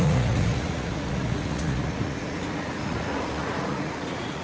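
Road traffic with a car passing close by: its engine hum is loudest at the start and fades over the first second or so, over a steady wash of traffic noise.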